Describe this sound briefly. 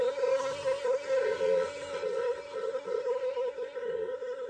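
Federal Signal Thunderbolt 1003 outdoor warning siren sounding a steady alert tone, a two-note chord from its 5/6-ported rotor.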